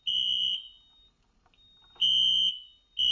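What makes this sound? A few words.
fire alarm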